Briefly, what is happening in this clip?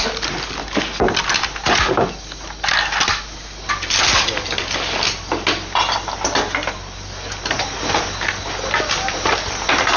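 Irregular metallic clicks, knocks and clinks of rifles and kit being handled.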